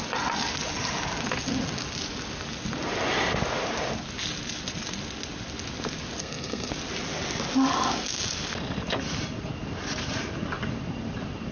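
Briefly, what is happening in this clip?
Eggs and sausages sizzling in a cast-iron skillet over a crackling wood fire.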